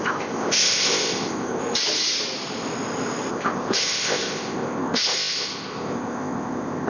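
Athena Combi shrink-wrapping machine (sealer with heat shrink tunnel) running with a steady mechanical noise. Four sharp hisses, each about a second long and fading away, come at uneven intervals of one to two seconds.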